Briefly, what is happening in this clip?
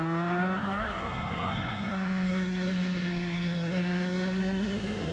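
Triumph Daytona 675 race bike's inline three-cylinder engine at full racing pace, revving up through the gears with sharp pitch drops at each upshift and easing off for corners.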